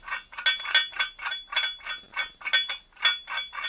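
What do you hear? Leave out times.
Rapid runs of sharp metallic clicks with a slight ring, made by a hand tool as a bolt is wound into the freshly re-threaded welded nut on a steel tow bar bracket held in a vise. A dull knock sounds just as it begins.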